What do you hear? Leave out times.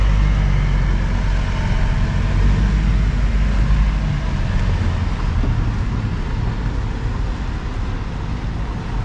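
Road traffic rumble.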